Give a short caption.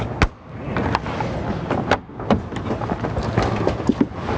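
Irregular sharp clicks and snaps of plastic trim clips as a pick tool pries at them along the edge of a truck grille.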